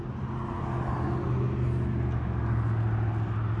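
Steady low motor hum, even in pitch, with no break.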